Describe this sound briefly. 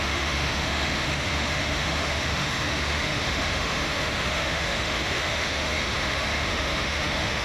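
Sawmill band saw running steadily as its blade rips lengthwise through a large trembesi (rain tree) log, over a low, even drive hum.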